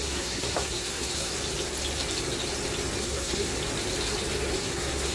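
Chopped onions frying in oil in a pan, a steady sizzling hiss.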